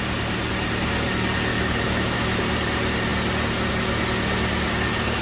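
Honda Civic four-cylinder engine idling steadily, just back running after a head gasket replacement.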